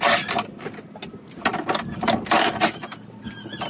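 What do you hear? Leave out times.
A cordless drill backs screws out of a portable air conditioner's plastic casing in short runs. Many small clicks, taps and rattles of metal screws and the tool being handled and set down on a wooden table come between the runs.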